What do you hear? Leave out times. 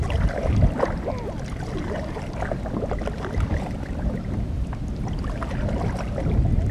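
Kayak paddle dipping into lake water, with small splashes and drips off the blade, over a low rumble on the microphone.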